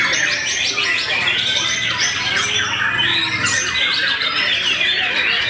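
Caged songbirds, a white-rumped shama among them, singing all at once in a dense, overlapping chorus of quick chirps, trills and whistles.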